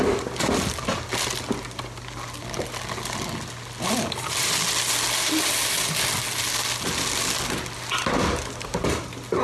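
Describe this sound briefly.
Plastic shopping bag crinkling and rustling as handfuls of hamster bedding are scooped out of a clear plastic cage and stuffed into it, in two longer spells of rustling. Several sharp knocks of hands and a plastic toy against the cage come in between.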